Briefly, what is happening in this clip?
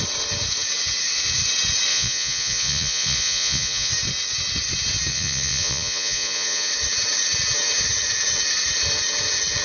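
Fr. Sauter clockwork time switch winding its spring up: a steady mechanical whirr from its gear train.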